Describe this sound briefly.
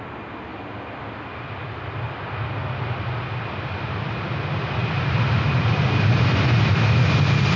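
Twin-engine Airbus A330-300 airliner at takeoff power passing by.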